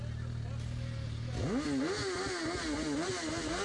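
Motorcycle engine idling steadily, then revved about one and a half seconds in, its pitch sweeping up and wavering up and down as the throttle is worked.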